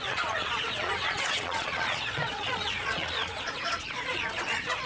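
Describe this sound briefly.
A large flock of chickens clucking continuously as they crowd around scattered feed, many birds calling over one another.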